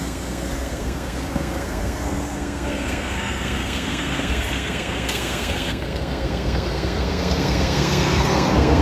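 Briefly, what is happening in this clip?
Kobelco SK200 crawler excavator's diesel engine running steadily under load as it digs mud and swings.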